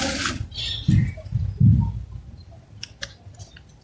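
Plastic bottle caps being handled and shifted on a piece of cardboard. A brief scrape of cardboard at the start is followed by two soft thumps about one and two seconds in, the second the loudest, then a few light clicks near the end.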